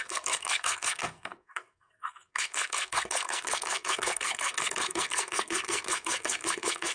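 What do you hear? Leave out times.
A metal fork beating three raw eggs in a plastic bowl: fast, even clicking strokes in long runs, with brief pauses.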